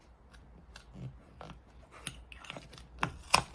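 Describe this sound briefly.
Small handling sounds from taking apart a handheld scan tool's plastic housing.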